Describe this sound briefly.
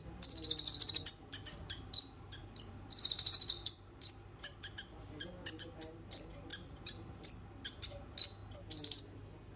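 Van Hasselt's sunbird (kolibri ninja) singing without a break: loud, high-pitched rapid trills and quick runs of sharp chirped notes, one burst after another.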